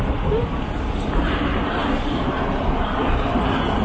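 City street ambience: a steady low rumble of traffic with scattered voices of passers-by.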